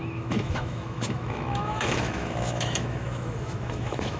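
Camper door being opened and stepped through: a few knocks and rattles, with one loud bang of the door about one and a half seconds in.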